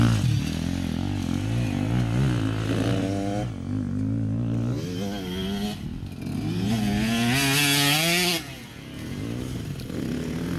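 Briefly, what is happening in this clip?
KTM enduro dirt bike engine revving up and dropping off again and again as the rider accelerates and brakes through tight turns.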